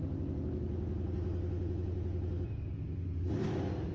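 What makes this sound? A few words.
car engine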